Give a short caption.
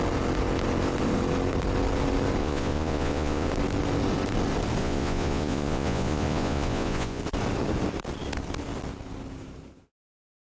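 Royal Enfield Interceptor 650's 648 cc parallel-twin running through a Red Rooster full-system aftermarket exhaust at steady highway cruising speed, its exhaust note holding fairly even over loud wind rush.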